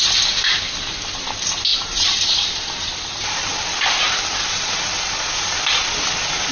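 Moong manda dumplings deep-frying in hot oil in an iron wok: a steady sizzle, with a few light clicks as a metal spoon turns them in the pan.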